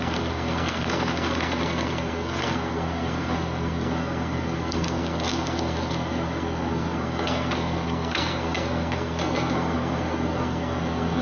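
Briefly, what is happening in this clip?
Steady hum of a rolled ice cream machine's cold plate refrigeration, with metal spatulas clinking and scraping on the steel plate.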